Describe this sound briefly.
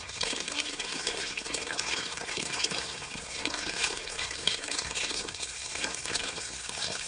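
Water pouring steadily from a bucket onto wet mud and into shallow standing water, splashing as it lands.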